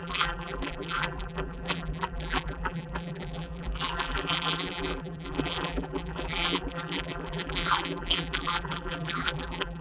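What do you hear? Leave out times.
Close-miked biting and crunching into frozen snacks.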